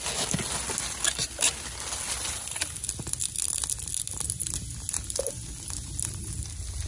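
Hot oil in a frying pan over a wood fire in a small firebox stove, crackling with scattered sharp pops. The hiss drops after about three seconds, as crumpet batter goes into the pan.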